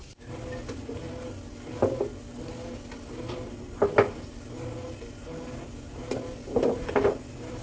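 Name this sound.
glass jars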